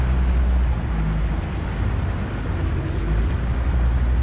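Outboard motor on a Progress aluminium motorboat running steadily under way, a constant low hum under a steady rushing noise.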